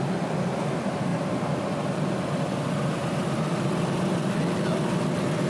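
Ford 5.4-litre V8 of a 2007 Expedition idling steadily, heard from the open engine bay.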